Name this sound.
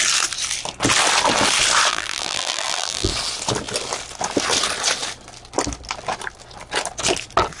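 plastic wrapper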